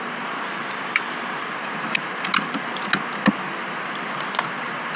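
About six short, sharp clicks at irregular intervals from a computer mouse and keyboard being worked, over a faint steady hiss.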